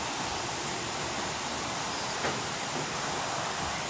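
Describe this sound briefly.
Steady rushing steam hiss in the cab of the steam locomotive Flagg Coal Co. No. 75, standing under steam.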